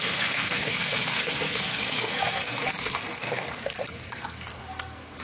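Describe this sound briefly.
American Standard Washbrook urinal flushing: water rushes through the bowl.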